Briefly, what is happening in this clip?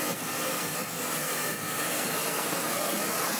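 Electric hair clippers humming steadily during a haircut.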